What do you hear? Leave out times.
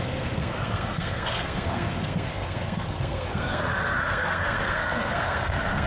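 Hoofbeats of a cantering horse on a sand arena: irregular dull thuds.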